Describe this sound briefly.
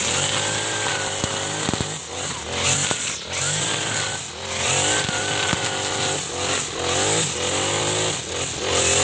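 iPower ABC435 brush cutter's small engine running at high revs as its cutting head mows through wilted grass. Its pitch keeps rising and falling as the throttle is worked under load.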